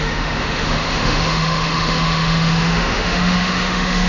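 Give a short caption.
Diesel locomotive engine running with a steady low hum, slightly rising and falling in pitch, over the general rumble of a freight train in a rail yard.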